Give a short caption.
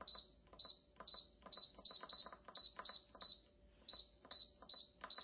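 Instant Pot Duo Plus control panel beeping at each press of the minus button.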